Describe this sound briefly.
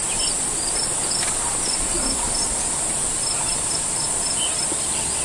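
Steady insect chorus.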